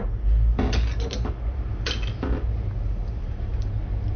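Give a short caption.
Scattered light knocks and clatter of small objects being handled on a workbench, over a steady low hum.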